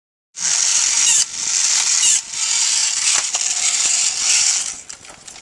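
Robot toy's small motor-driven gear mechanism grinding and straining as it tries to close the head, which is held back by the heavier 3D-printed replacement parts. The sound cuts in suddenly about half a second in, runs steadily with a couple of sharp clicks, and drops to scattered clicks near the end.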